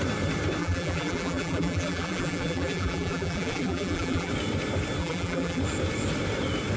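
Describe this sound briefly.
Steady rushing noise of a motor pump running and discharging water, with small fish flapping and pattering as a cast net is shaken out over a woven plastic sack.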